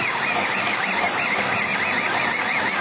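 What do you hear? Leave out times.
Power drill turning a ship auger bit, boring through framing lumber in a SIP wall to open a wire chase. The motor runs steadily under load, with a wavering squeal as the bit cuts the wood.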